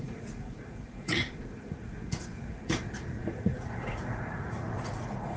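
A few sharp taps and clicks from handling a liquid glue bottle and a paper tag on a craft table: a loud one about a second in, another about two and a half seconds in, and some fainter ticks, over quiet room tone.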